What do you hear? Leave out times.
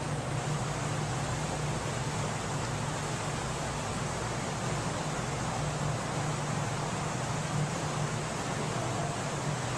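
Steady rush of flowing water, even and unbroken, with a low hum underneath.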